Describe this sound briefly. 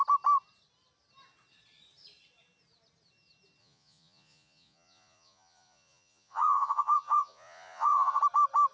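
Local-type zebra dove (perkutut) cooing.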